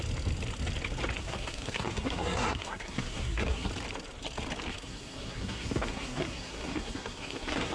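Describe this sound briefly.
Mountain bike rolling along a rough trail: tyres crunching over gravel and the bike rattling, with a steady wind rumble on the chest-mounted microphone.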